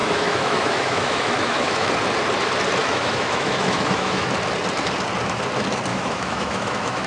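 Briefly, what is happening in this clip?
Model 141/181-class diesel locomotives running along a model railway's track.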